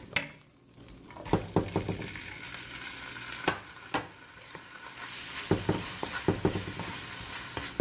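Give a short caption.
Shredded chicken frying in butter in a nonstick frying pan, sizzling as it is stirred and scraped with a wooden spoon, with short knocks of the spoon against the pan.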